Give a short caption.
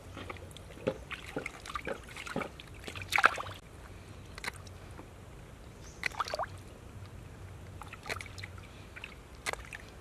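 Shallow water sloshing, trickling and dripping as hands rinse and handle a snake in it.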